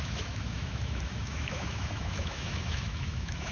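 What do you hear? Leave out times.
Small lake waves lapping and splashing against shoreline rocks, with a steady low wind rumble on the microphone.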